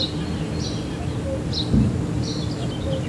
Soundscapes > Nature
Burdocia dawn
Soundscape recorded in the early hours of the morning, from the window of a room on the first floor of a house in the Ferrara countryside, surrounded by a large green park. The recording was made using a ZOOM H1n handheld recorder with a windscreen. Many biophonic sounds can be heard:
pheasants;
doves;
fluttering and flapping sounds;
cuckoos;
crickets;
frogs;
crows and magpies
Other anthropophonic sounds are:
sounds of farm machinery in the background in the distance (mostly, I think, water pump engines extracting water from canals/ditches for irrigating fields);
a sound of a distant plane passing by over our heads;
Processing:
Low pass filter;
gentle denoising (ReaFIR);
volume boost
ambience, ambient, birds, field-recording, freesound20, italy, nature, outdoor, summer